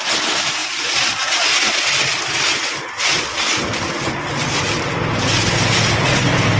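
Plastic bag crinkling and rustling while it is handled and emptied. From about four seconds in, a passing motor vehicle's engine rumble rises and grows louder toward the end.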